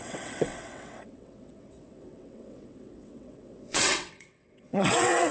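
Steyr LG110 PCP air rifle firing a single shot about four seconds in: one sharp crack that dies away quickly.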